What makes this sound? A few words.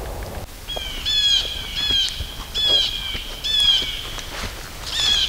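bird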